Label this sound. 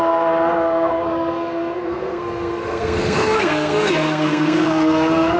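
motorcycle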